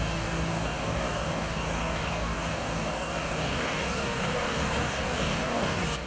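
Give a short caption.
Truck-mounted mist-blower sprayer and its pickup's engine running steadily as the rig sprays mist.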